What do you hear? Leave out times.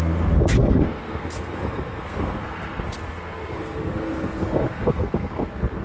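Steady low engine drone that holds level without rising.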